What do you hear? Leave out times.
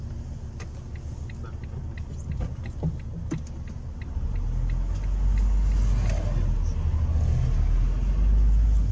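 A route minibus heard from inside the cabin.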